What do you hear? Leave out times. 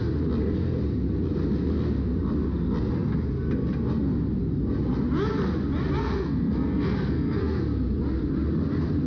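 A dense mass of motorbikes runs together at a loud, steady level. Engines are revved again and again, and their pitch rises and falls.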